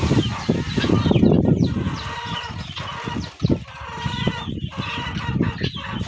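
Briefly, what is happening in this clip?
Chickens clucking in the background.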